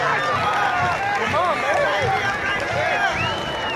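Many voices of a football team and crowd chattering and calling out over one another, with several rising-and-falling shouts near the middle and the end.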